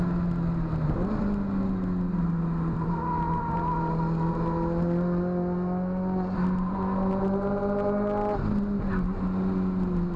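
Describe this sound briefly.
In-cabin sound of a Nissan 200SX S13's turbocharged CA18DET four-cylinder engine with a 3-inch exhaust, driven hard.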